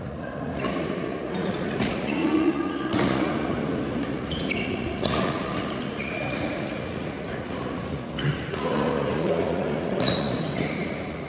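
Badminton rally: sharp racket strikes on a shuttlecock every second or two, with short high shoe squeaks on the court floor and background voices echoing in a large sports hall.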